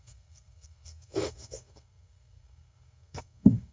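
Wood handsaw cutting through fiberglass glass-wool insulation: a few soft, scratchy strokes in the first two seconds. Two short knocks follow near the end, the second the loudest.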